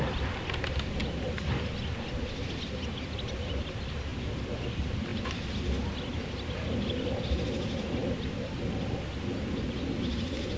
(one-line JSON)
{"title": "Feldberger Seenlandschaft, Germany - morgen am carwitzer see", "date": "2016-08-20 08:14:00", "description": "ziegen, vögel, ein flugzeug, ein beo bei leichtem regen.\ngoats, birds, a plane and a beo in a lightly rainy athmosphere.", "latitude": "53.30", "longitude": "13.45", "altitude": "85", "timezone": "Europe/Berlin"}